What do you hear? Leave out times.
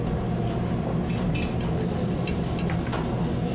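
Occasional light clinks and taps of metal plating tweezers and utensils against a china plate and steel kitchen ware.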